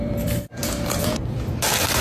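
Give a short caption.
Soft, wet, crumbly food-handling sounds: crushed butter cream crackers scattered from a wooden spoon and mango slices laid into cream in a glass dish.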